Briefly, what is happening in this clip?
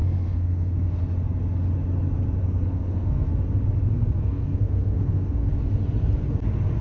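Steady low rumble of a car driving on a highway, heard from inside the cabin: tyre and engine noise.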